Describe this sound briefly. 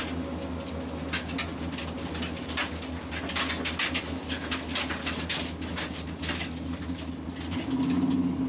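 Pontiac Firebird's supercharged engine running at a low, steady idle, heard from inside the cabin as the car rolls slowly.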